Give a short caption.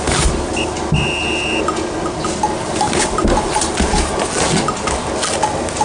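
Scattered light knocks and rustles from handling a dangling cat-teaser toy.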